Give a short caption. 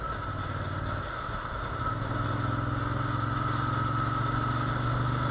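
Motorcycle engine running steadily while the bike cruises along a road.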